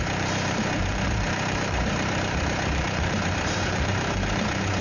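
A vehicle engine running, with an irregular low rumble underneath.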